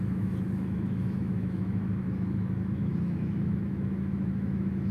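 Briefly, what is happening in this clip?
Steady low mechanical hum in the background.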